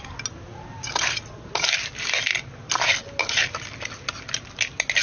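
Metal spatula scraping and clinking in a steel wok as whole fried crabs are scooped out and piled onto a ceramic plate, the hard shells crackling and clattering. The sounds come as short irregular bursts that grow busier about a second in.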